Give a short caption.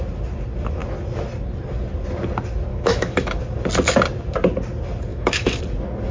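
Scattered light clicks and clatter of kitchen items being handled, over a low steady hum.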